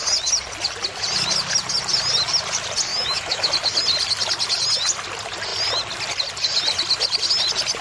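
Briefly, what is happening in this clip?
Heavy rain pouring and splashing.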